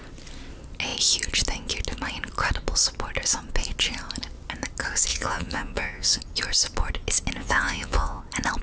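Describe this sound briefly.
A woman whispering close to the microphone.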